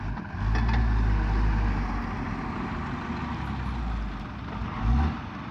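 Heavy vehicle engines labouring as a tractor tries to tow a mud-stuck loaded truck free. A deep engine note surges up about half a second in and holds for a couple of seconds before easing. There is a brief rising rev near the end.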